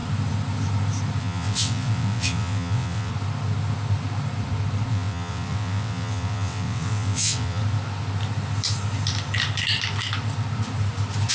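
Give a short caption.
A steady low hum with scattered clicks and taps of steel parts being handled.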